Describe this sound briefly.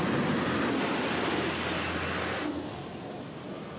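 High-pressure water jets of a PDQ LaserWash 4000 touchless car wash spraying onto the car, heard from inside the cabin as a loud, even hiss.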